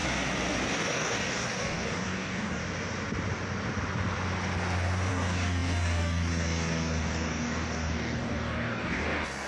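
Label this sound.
truck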